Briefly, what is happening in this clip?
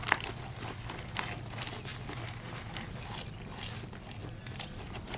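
Deer eating popcorn from a paper bag.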